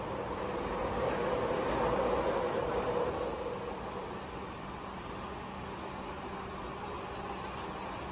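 Toei 6500 series subway train, with Mitsubishi SiC hybrid VVVF drive, running: a steady rumble of the train under way, heard from inside the car, swelling a little about one to three seconds in.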